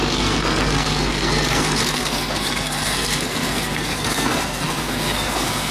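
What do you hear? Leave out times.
Automatic thermocouple-tip assembly machine running.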